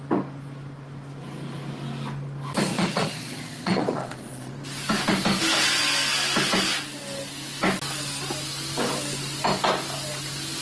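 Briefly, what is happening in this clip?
Workbench handling noises as glued wooden laminations and metal clamps are worked.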